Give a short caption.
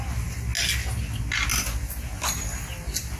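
A young pigtail macaque eating noodles by hand from a stainless steel bowl: a handful of sharp clicks and clinks of the bowl and eating.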